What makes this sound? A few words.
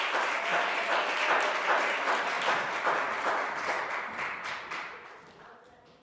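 audience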